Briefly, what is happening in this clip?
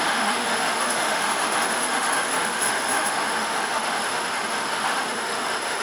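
A drill press drives a 3.5-inch hole saw into a maple board.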